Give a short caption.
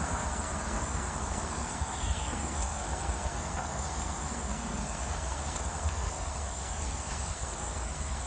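Insects buzzing in the woods, a steady high-pitched drone.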